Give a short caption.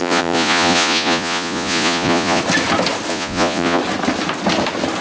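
Piles of paper letters and postcards being tipped out of cardboard boxes onto a table: a continuous rustling and pattering of paper.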